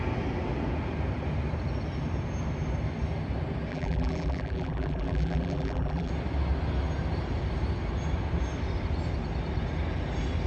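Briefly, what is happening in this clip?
Passenger train of double-deck coaches hauled by EP1P and EP20 electric locomotives rolling past at a distance: a steady low rumble of wheels on rails.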